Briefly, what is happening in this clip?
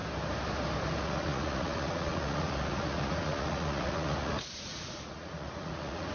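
Automatic powder coating booth running.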